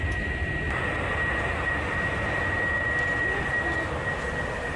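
Matterhorn Gotthard Bahn electric train moving slowly through the station: a steady high whine over a low rumble.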